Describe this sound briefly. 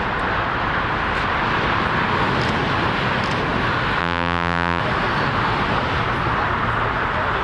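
A steady roar from the GE90-115B turbofan engines of a Boeing 777-300ER climbing out at takeoff thrust.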